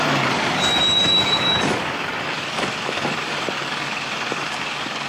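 Minibus pulling away: a rush of engine and road noise, loudest for the first two seconds and then fading to a low hiss with a few faint ticks.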